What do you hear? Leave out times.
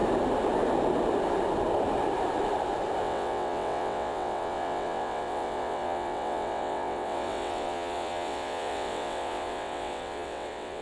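A Class 97/3 diesel locomotive sounds its multi-tone horn in two blasts.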